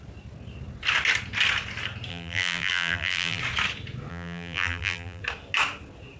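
Hollow plastic toy building blocks clattering and knocking against each other as a hand rummages through a pile of them, with a sharp click near the end as one block is pressed onto another.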